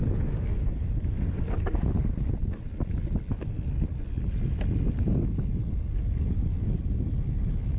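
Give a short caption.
Wind buffeting the microphone of a mountain bike descending a dirt singletrack, over the steady rumble of tyres on the trail and scattered clicks and rattles from the bike on rough ground.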